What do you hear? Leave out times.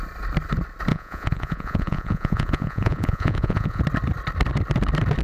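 Paramotor's two-stroke engine running behind the pilot as the wing is pulled up overhead for launch. An uneven, gusty low rumble lies over the steady engine note.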